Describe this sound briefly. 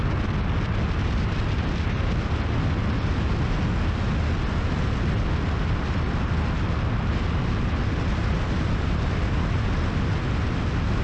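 Steady rush of wind and road noise on a camera riding along on a moving motorcycle, an even hiss with a low rumble of engine and tyres beneath it.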